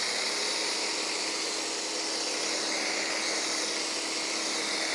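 Greenworks 2000 PSI electric pressure washer spraying soap through its foam cannon, set for the most foam: a steady, unbroken hiss of foam spray, with a faint steady hum from the running pump underneath.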